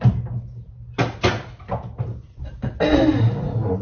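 A few sharp knocks and bumps of things being handled in a kitchen, then about a second of louder rustling clatter near the end.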